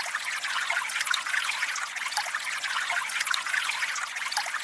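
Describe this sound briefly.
Gently flowing water trickling and burbling steadily, without a break or change.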